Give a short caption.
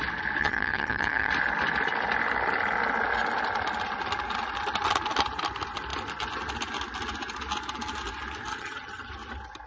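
Model railway train running past.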